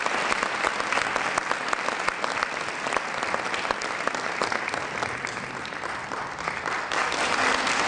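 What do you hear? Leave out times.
Audience applauding.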